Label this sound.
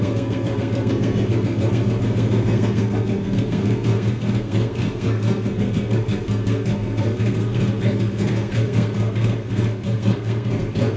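car engine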